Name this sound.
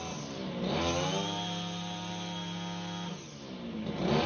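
brush cutter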